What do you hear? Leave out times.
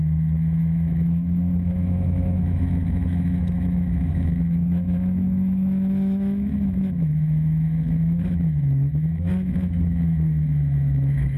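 Volvo folk race car's engine heard from inside the stripped cockpit, running hard and loud, its pitch holding steady.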